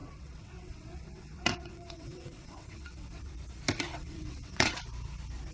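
Cucumber pieces being stir-fried in a steel wok: a metal spatula scrapes and clanks against the pan four times, over a faint steady hiss.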